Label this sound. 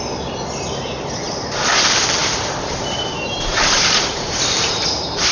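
scythe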